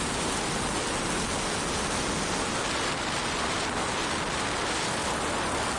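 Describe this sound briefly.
Steady wind rush on the microphone of a moving motorcycle: an even, dense hiss with no clear engine note.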